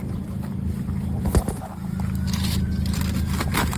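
Footsteps crunching on gravel and grass, with a sharp click about one and a half seconds in and a steady low hum underneath.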